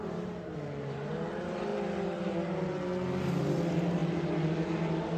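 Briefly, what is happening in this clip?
A small field of stock cars racing on a dirt oval, their engines running hard under throttle.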